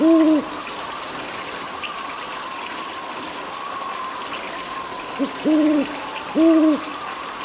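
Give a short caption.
Owl hooting.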